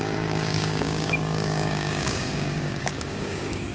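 Saito 100 four-stroke glow engine of a large radio-controlled J3 Cub model plane running steadily in flight, a continuous propeller drone that slowly grows fainter.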